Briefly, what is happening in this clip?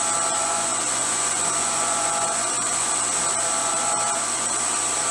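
CNC mill spindle running fast while a small end mill cuts a design into a 52100 tool-steel coin die: a steady high whine over an even hiss.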